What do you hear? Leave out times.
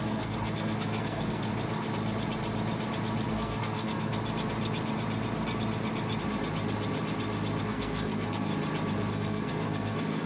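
Stationary wheat thresher running while it is fed, driven by a Massey Ferguson 385 tractor's diesel engine: a loud, steady mechanical drone with a pulsing low beat.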